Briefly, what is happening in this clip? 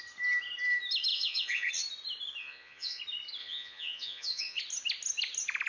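A nightingale singing in separate phrases of rapid repeated notes and fast rattling trills, with short pauses between them.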